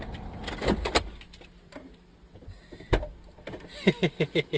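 Car idling, heard from inside the cabin as a steady low rumble, with a few sharp clicks and, near the end, a quick run of about seven short pitched sounds.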